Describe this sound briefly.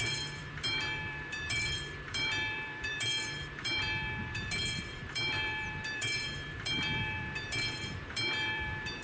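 Level-crossing warning bell of an AŽD 71 signal ringing in evenly repeated strikes, starting just as the red lights begin to flash: the crossing has been activated for an approaching train.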